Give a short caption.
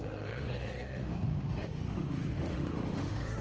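Several motocross dirt bikes racing, their engines revving up and down and overlapping one another.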